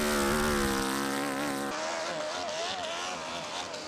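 Hill-climb motorcycle engine held at high revs, its pitch sagging slightly. About two seconds in it changes abruptly to a thinner engine note that wavers up and down in pitch.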